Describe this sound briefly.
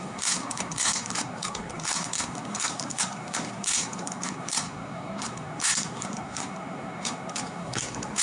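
A 3x3 speed cube's plastic layers clacking as they are turned fast by hand, in irregular runs of sharp clicks.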